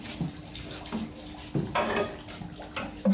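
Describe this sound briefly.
Irregular metal clinks and knocks from the swing-bolt clamps on the lid of a pressurized yarn dyeing machine being tightened and checked, over a faint steady hum.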